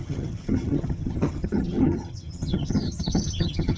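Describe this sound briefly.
Footsteps and handling knocks of a walking, hand-held camera, with wind rumble on the microphone.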